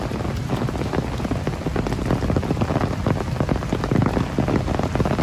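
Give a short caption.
Heavy rain falling: a steady, dense patter of drops hitting hard surfaces.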